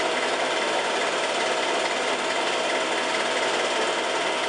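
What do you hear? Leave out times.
Film projector running with a steady mechanical whir, as it plays a home-movie reel.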